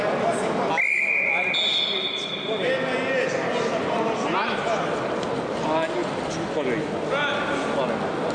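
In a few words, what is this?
whistle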